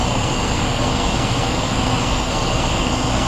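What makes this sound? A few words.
crossbow bolt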